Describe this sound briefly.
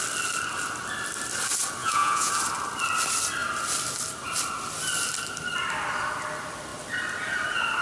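A pack of deer hounds baying in the distance while running a drive: many drawn-out, overlapping cries.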